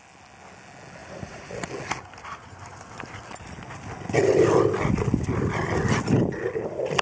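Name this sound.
dog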